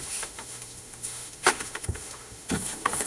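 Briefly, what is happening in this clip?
Canoe being paddled in and brought alongside a wooden dock.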